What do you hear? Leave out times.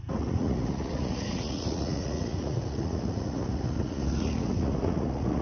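Wind rushing over the microphone with a motorcycle engine running underneath as it rides along the road.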